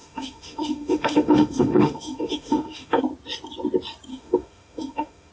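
Flat-blade screwdriver turning the steel side-plate screw on a French Modèle 1892 revolver's frame, tightening it. The sound is a run of small irregular metal scrapes and clicks, busiest about one and a half seconds in.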